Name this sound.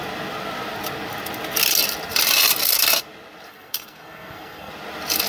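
roller chain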